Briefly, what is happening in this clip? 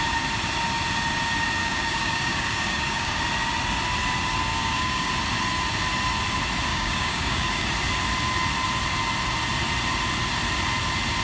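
Rolls-Royce Trent 895 turbofan on a Boeing 777 spooling up in a high-power ground run.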